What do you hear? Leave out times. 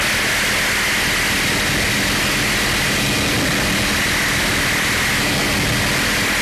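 Helicopter engine and rotor noise heard on board: loud and steady, a dense rushing noise with a constant hum under it.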